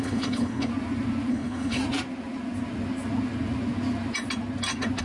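Metal clinks and knocks of a spatula against a stainless steel wok and a steel lid being put on the wok, with the loudest knock a little after two seconds in and a few lighter clicks near the end, over a steady low hum.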